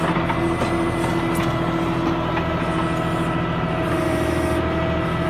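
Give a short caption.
Bull backhoe loader's diesel engine running steadily under load while the backhoe digs, with a whine that comes and goes as the arm works. A few sharp knocks are scattered through it.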